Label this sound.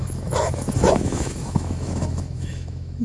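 dog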